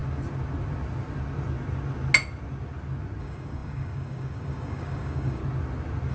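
Two sharp, ringing clinks of a small glass bowl of flour-and-water sealing paste, about four seconds apart, over a steady low hum.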